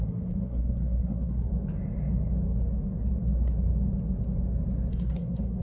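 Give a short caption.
Steady low room hum.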